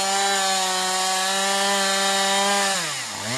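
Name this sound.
chainsaw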